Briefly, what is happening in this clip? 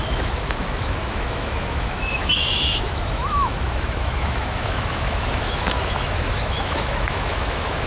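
Shallow river flowing over rocks with a steady rushing, and small birds chirping now and then through it.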